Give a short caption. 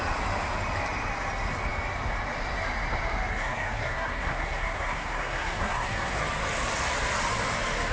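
Steady outdoor city background noise: a continuous low rumble and hubbub with no single event standing out.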